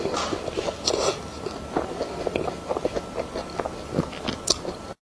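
Close-miked wet chewing of a soft snow-skin mochi (xue mei niang), with many small smacking clicks of the mouth. It stops abruptly about five seconds in.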